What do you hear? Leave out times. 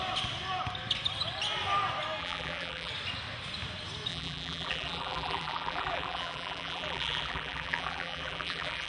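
Basketball being dribbled on a hardwood gym floor during play, with sneakers squeaking in short bursts as players cut and run, and the voices of players and spectators calling out.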